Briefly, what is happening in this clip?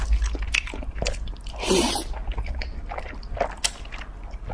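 Close-miked chewing and slurping of noodles with sausage: wet mouth smacks and clicks throughout.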